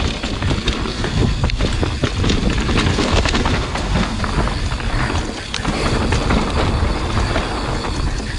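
Wind noise on the microphone and mountain bike tyres rolling fast over a dirt trail, with many short sharp rattles and clicks from the bike over bumps.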